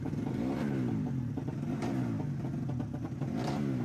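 Drag-racing motorcycle engine being revved in short blips, its pitch rising and falling back about four times, with sharp cracks at the top of two of the blips.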